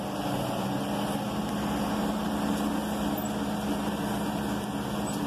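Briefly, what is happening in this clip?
Caterpillar motor grader's diesel engine running steadily as the machine grades a dirt fill layer, heard from inside the cab.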